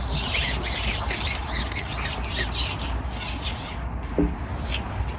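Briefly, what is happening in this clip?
Wind rumbling on the microphone.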